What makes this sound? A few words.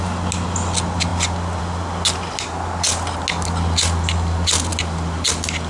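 scraping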